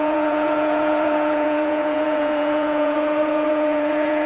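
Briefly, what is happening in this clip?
An Argentine football commentator holds a long, steady shout of 'gol' for a goal, over the noise of the stadium crowd.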